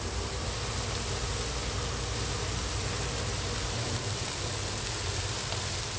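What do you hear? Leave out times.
Beef burger patties and bacon strips sizzling on a flat-top griddle, a steady hiss of frying fat.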